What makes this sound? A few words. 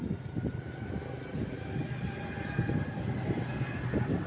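engine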